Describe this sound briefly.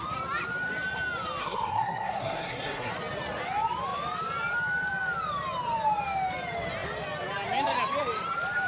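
An emergency vehicle's siren wailing.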